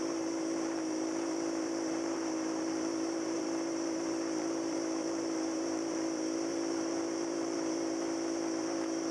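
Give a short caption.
Small scooter engine running steadily at a cruising pace, heard from the rider's seat.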